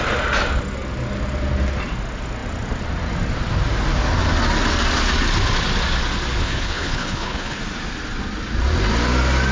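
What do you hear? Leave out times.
Street traffic: a car passes.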